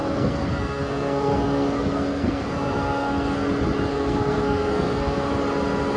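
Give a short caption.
A docked ferry's engines running with a steady hum.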